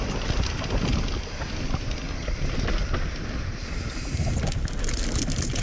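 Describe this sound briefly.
Wind buffeting the microphone over the steady rumble of mountain-bike tyres on a rough dirt trail, with frequent knocks and rattles from the bike over bumps.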